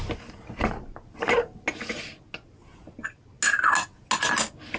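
Hand-lever button badge press being worked, making a series of sharp metallic clicks and clunks, with a cluster of louder ringing clanks about three and a half to four and a half seconds in.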